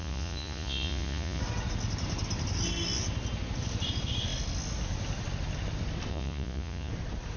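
Steady low rumble of wind and engine from a motorcycle riding through city traffic, with a few short high-pitched tones from the traffic about a half, two and a half and four seconds in.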